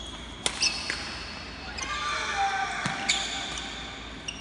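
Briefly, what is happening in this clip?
Badminton rally in a large hall: rackets smacking the shuttlecock in sharp cracks, with shoes squeaking in short high chirps as the players lunge on the court floor.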